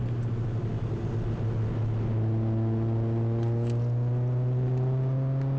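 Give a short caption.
Toyota Celica GT-S's 1.8-litre four-cylinder engine, heard from inside its cabin, pulling hard with its pitch rising and falling as the throttle works, over steady road noise.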